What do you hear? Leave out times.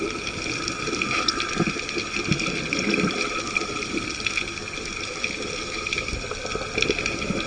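Underwater sound picked up through a camera housing: a continuous muffled rush of moving water with scattered low knocks and sloshes, over a steady whine of several high tones that holds the whole time.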